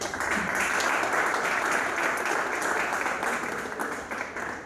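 Audience applauding: a dense clatter of many hands clapping that starts suddenly and tapers off near the end.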